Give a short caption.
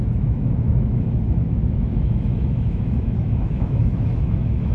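Steady low rumble of a Joetsu Shinkansen bullet train running at speed, heard from inside the passenger cabin.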